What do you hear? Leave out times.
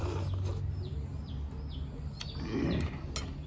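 A person eating rice noodles in broth: slurping and chewing.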